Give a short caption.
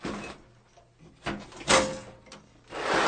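Fan-mounted front panel of a heavy steel instrument case being pulled open by hand: a few clunks.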